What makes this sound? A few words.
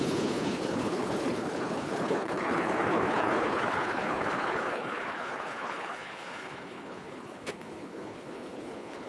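ocean surf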